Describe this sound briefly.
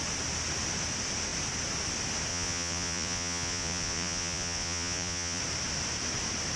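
Steady rush of airflow over a wing-mounted camera in cruise flight, with a steady high hiss and, beneath it, the low, even drone of the Van's RV-10's propeller and piston engine.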